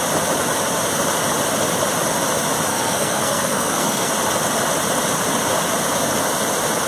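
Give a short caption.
Small waterfall pouring into a rock pool: a steady, even rush of falling and flowing water.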